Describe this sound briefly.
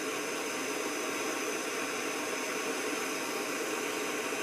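Handheld propane torch flame hissing steadily while it heats a copper refrigeration fitting for soldering.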